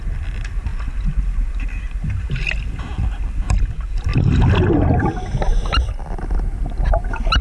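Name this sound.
underwater water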